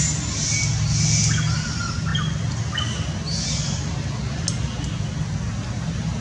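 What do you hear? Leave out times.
Scattered short, high-pitched chirps and squeaky animal calls.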